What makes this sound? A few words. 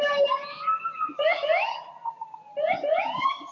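siren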